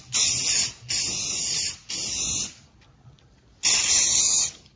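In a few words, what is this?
spray can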